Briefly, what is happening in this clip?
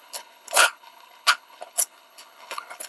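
A scoring stylus drawn along the grooves of a scoring board through a sheet of scrapbook paper: a few short scratchy strokes.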